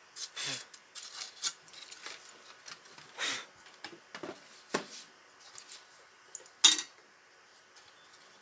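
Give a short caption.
Sheet-metal cover of an audio amplifier being handled and fitted back onto the chassis by hand: irregular clicks and clanks of metal on metal, with a few short scrapes.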